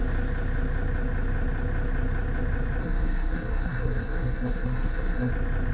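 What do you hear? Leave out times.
Mercedes-Benz Citaro city bus engine idling steadily while the bus stands still.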